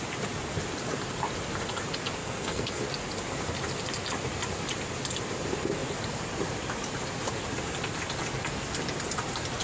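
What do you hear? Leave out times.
European badger chewing chips at close range: irregular wet clicks and smacks over a steady hiss.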